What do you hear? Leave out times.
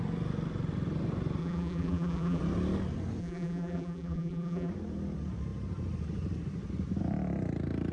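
Motorcycle engine running while riding.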